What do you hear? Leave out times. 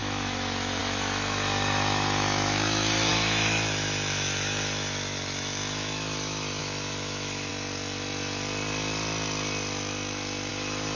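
Small engine of a backpack brush cutter running steadily.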